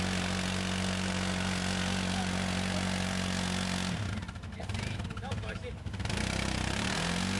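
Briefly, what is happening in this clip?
Yamaha Rhino side-by-side's engine revving hard under load as it claws up a muddy ravine.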